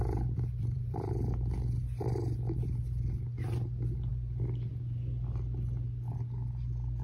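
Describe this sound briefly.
Domestic cat purring steadily and contentedly as it is stroked.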